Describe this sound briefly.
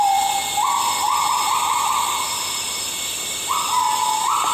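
Bornean gibbons calling.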